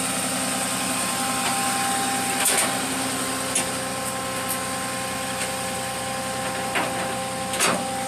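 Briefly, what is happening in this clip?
Flatbed tow truck's engine idling steadily while a wheel tie-down strap is ratcheted tight.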